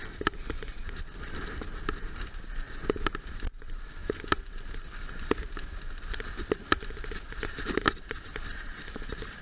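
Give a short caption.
Mountain bike riding fast over a dirt and leaf-covered woodland trail: steady rumble of wind buffeting the microphone and tyres on the ground, with frequent clicks and knocks as the bike clatters over bumps.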